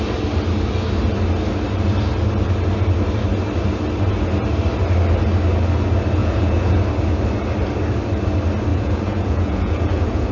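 Toshiba traction lift car travelling in its shaft, heard from inside the car: a steady low rumble with a constant hum.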